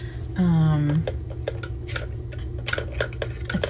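Plastic chocolate-bar wrapper being peeled away from the bar and handled: a run of small crinkly clicks and crackles.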